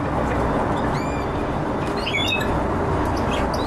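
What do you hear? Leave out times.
Aviary finches chirping.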